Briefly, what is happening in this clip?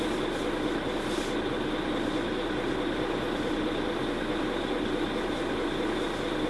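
Mercedes-Benz Citaro C2 G articulated bus with a ZF Ecolife automatic gearbox under way, a continuous drivetrain drone with road noise.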